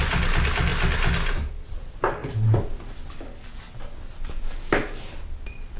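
Consew 206RB-5 walking-foot industrial sewing machine stitching through fabric in a rapid, even rhythm that stops abruptly about one and a half seconds in. A few light clicks and knocks follow.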